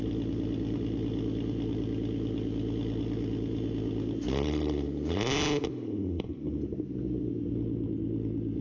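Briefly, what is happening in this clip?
Volkswagen Mk4 GTI VR6 engine idling.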